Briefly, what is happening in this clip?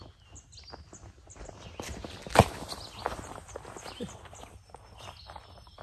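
Footsteps on dry leaf litter and sticks.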